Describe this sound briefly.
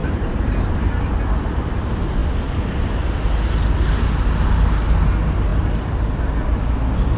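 Street traffic noise.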